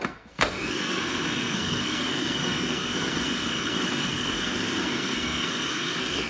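Two sharp clicks, then a small electric food processor runs for about six seconds, blending smoked mackerel and cream cheese into pâté, with a steady high whine over the churning, and stops near the end.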